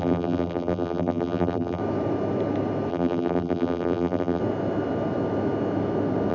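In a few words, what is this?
airplane cabin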